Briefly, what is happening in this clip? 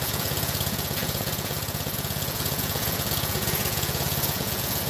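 Gas snowblower engine running steadily.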